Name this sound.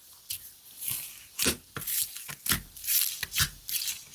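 slime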